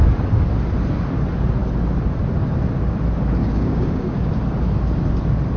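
Distant fireworks: rows of ground fountains (gerbs) firing, heard as a steady low rushing noise with a couple of sharper pops under half a second in.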